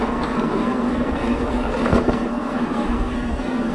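Mountain bike rolling down a dry dirt trail: steady tyre and wind noise with a low steady hum running through it, and a single knock from the bike about two seconds in.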